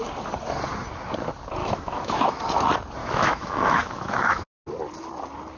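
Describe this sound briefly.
A team of harnessed sled dogs barking and yelping together, with people talking in the background. The sound breaks off briefly a few times at cuts.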